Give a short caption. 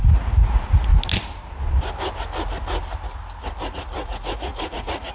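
Dry dead branches snapping and twigs crackling and rustling as deadwood is broken and pulled from brush.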